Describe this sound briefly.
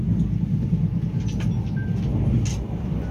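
Steady low rumble of a Korail Mugunghwa-ho passenger train running along the track, heard from inside the carriage.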